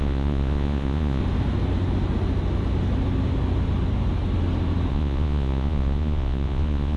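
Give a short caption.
Ikarus C42 light aircraft's engine and propeller running at low power, with wind rushing over the wing-mounted camera, as it lands and slows on the runway.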